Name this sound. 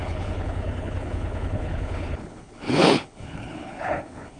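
engine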